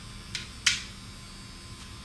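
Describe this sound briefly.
A steady electrical hum.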